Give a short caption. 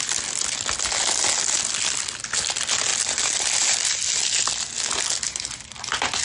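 Plastic shrink wrap being torn and peeled off a Blu-ray case, crinkling continuously with sharp snaps.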